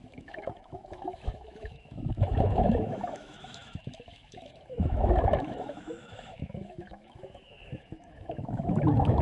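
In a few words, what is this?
diver bubbles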